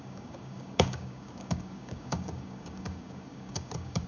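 Typing on a computer keyboard: a run of unevenly spaced key clicks, the loudest about a second in.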